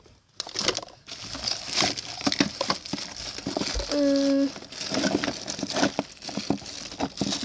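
Plastic bags crinkling and small objects knocking together as a drawer of craft supplies is rummaged through, starting about half a second in. A short steady tone sounds briefly about halfway through.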